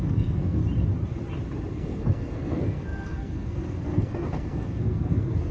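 Running noise of a JR 521 series electric train at speed, heard from behind the driver's cab: a steady low rumble of the wheels on the rails.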